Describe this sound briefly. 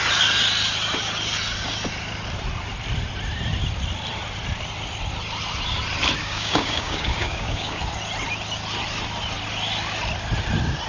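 Electric 1/10-scale short-course RC trucks racing on a dirt track: brushless motors whine up and down, with sharp knocks scattered throughout, over a steady low hum.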